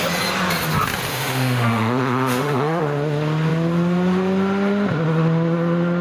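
Rally car's engine accelerating hard, its pitch climbing steadily. About five seconds in the pitch drops suddenly at an upshift and then climbs again.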